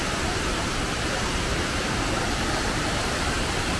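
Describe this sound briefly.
Saraswati river torrent rushing through the gorge under Bhim Pul: a loud, steady noise of white water.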